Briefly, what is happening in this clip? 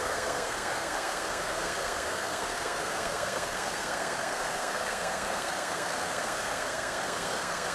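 Rushing, splashing water of an upward-flowing waterfall fountain, a steady wash of noise.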